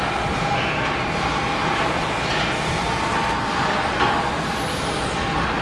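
Steady machinery noise of an LPG cylinder bottling plant, with a pneumatic valve-changing machine at work and a short knock about four seconds in.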